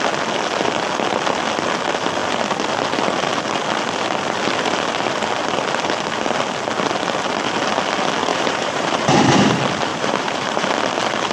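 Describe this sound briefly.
Steady rain falling on wet concrete.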